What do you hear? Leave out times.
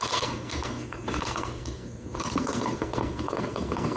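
Powdered starch being poured from a box into a cast iron skillet.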